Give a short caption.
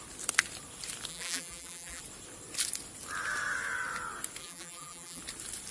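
Slow footsteps on a gravel and leaf-litter path, with faint birdsong.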